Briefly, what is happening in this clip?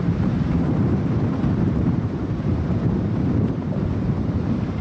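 Wind buffeting the microphone of a camera riding in a moving vehicle, a steady low rumble, with the vehicle's road and engine noise underneath.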